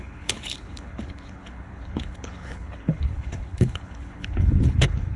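Footsteps and scattered light knocks, scrapes and crunches as someone moves over the weathered deck of a derelict boat, with a louder low rumble about four and a half seconds in.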